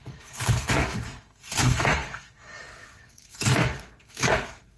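Kitchen knife chopping napa cabbage on a cutting board: about five cuts, unevenly spaced, each a short crunching knock.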